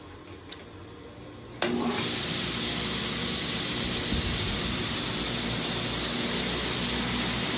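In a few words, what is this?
belt sander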